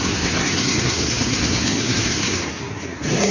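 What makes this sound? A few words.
engine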